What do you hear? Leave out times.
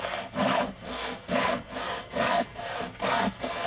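A sharp hand crosscut saw cuts across a thick glued-up wooden workbench top. It goes in a steady rhythm.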